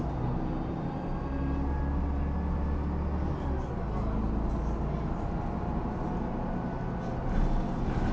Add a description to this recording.
waiting for the bus to depart + ride 3 stops.